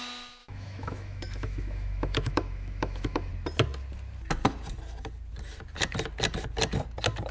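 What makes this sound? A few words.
sander and clamp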